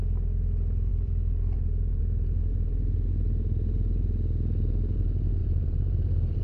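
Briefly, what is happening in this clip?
Adventure motorcycle engine running while riding, steady and loud, its pitch rising and falling a few times with the throttle.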